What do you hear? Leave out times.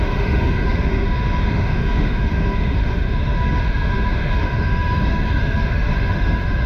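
Triumph Thunderbird LT's 1700 cc parallel-twin engine running at a steady road speed, its note holding level, under heavy wind and road rumble on a camera mounted low by the front wheel.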